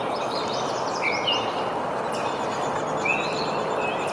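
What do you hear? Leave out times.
Songbirds singing and calling.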